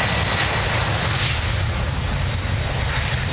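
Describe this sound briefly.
Jet airliner engines at high power.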